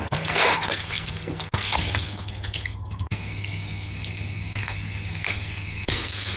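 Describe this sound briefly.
Food sizzling on a hot grill grate over glowing heat, with frequent sharp pops and crackles of spitting fat.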